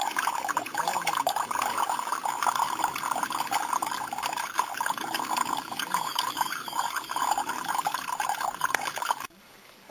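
Mineral spring water pouring from a small metal spout into a shallow pool, splashing steadily.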